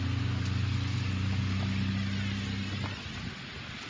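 A vehicle engine running steadily over a broad hiss, the engine hum fading away about three seconds in.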